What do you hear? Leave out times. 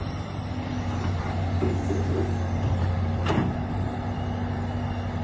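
Caterpillar E200B hydraulic excavator's diesel engine running steadily.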